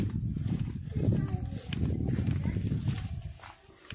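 Footsteps in sandals on dry, stony soil under a heavy low rumble on the microphone, fading out shortly before the end.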